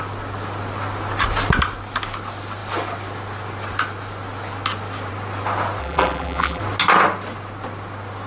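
Scattered metal clicks and knocks as the driven pulley and clutch assembly of a SYM CruiSym 300 scooter's CVT is handled and seated with the drive belt. There is one sharp knock about one and a half seconds in and a short clatter about seven seconds in.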